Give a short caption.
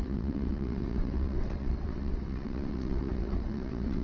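Jet airliner taxiing after landing, heard inside the cabin: a steady low rumble from the engines and the rolling aircraft, with short faint tones coming and going.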